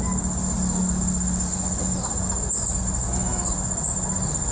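Insects trilling outdoors in one steady, unbroken high-pitched note, over a low steady rumble.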